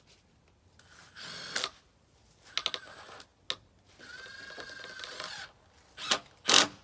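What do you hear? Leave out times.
White vinyl skirting being handled and fitted.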